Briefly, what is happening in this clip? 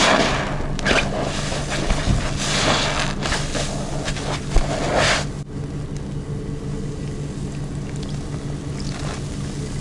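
A black car-wash sponge soaked with shampoo being squeezed and released by hand.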